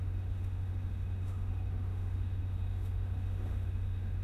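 Steady low machinery hum with a faint hiss, and a few faint light taps of a hammer on the universal-joint sleeve of a screw pump's shaft as the sleeve is knocked into position.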